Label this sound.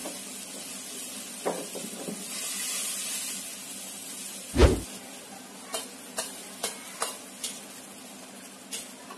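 frying food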